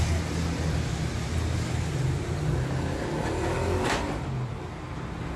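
A steady low hum, with one sharp plastic click about three and a half seconds in as the microwave's front control panel is handled and pressed back into place.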